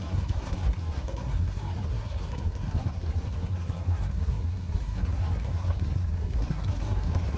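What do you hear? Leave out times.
Heavy rain falling on a car's roof and windscreen, heard from inside the cabin while driving, over a steady low rumble of the car moving along a wet road.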